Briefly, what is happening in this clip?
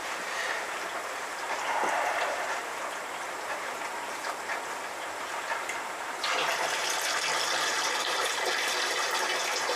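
Wort running from a brew kettle's ball valve through a hose into a plastic fermenter bucket.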